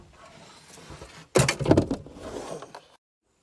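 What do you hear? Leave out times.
Knocks, clatter and scraping as a heavy lithium battery is set down and worked into place inside an aluminium boat's battery compartment.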